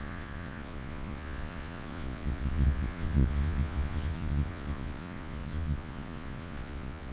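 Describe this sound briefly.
Seashore ambience.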